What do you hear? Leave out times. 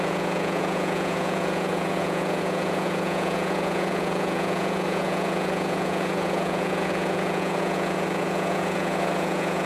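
Quadcopter drone's motors and propellers humming steadily at a constant pitch, heard through the drone's own camera microphone.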